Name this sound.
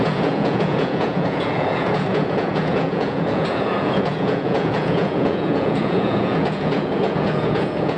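electric train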